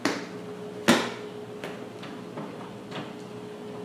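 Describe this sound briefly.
A few separate sharp knocks and clicks, about six in all and spaced irregularly.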